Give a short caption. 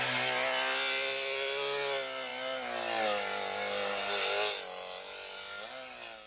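A Trabant's small two-stroke engine running hard as the car drives off, its pitch climbing and dropping several times as it is revved up and backed off.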